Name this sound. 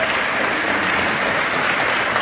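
audience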